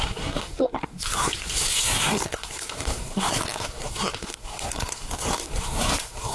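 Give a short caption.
Close-up chewing of a mouthful of freezer frost: dense, rapid crunching.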